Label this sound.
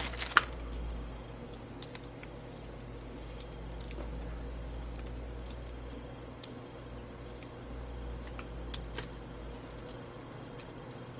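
plastic wrapper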